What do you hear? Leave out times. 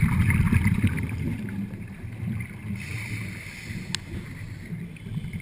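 Scuba diver breathing through a regulator underwater.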